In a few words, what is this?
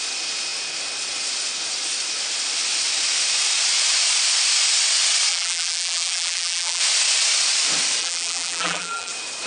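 steam locomotive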